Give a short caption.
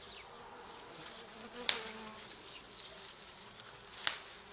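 Bees buzzing around flowering rugosa rose bushes, with scattered sharp clicks as petals are picked by hand.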